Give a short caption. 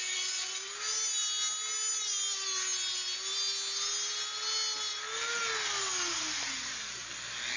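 Handheld rotary tool with a cut-off wheel cutting thin sheet metal: a high motor whine over a hissing grind.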